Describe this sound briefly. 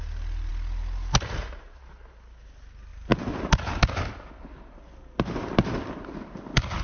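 Aerial fireworks bursting overhead: about nine sharp bangs at uneven intervals, several in quick runs of two or three, with a low rumble before the first bang.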